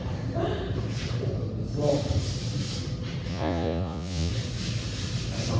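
Indistinct background voices over a steady low hum, with stretches of soft hiss in the second half.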